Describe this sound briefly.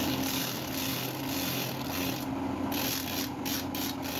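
Shoe-repair sanding machine running with a steady motor hum, and a black sole being pressed against its abrasive wheel in repeated gritty rasping strokes.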